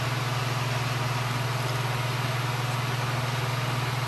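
Steady low hum with faint hiss underneath, unchanging throughout.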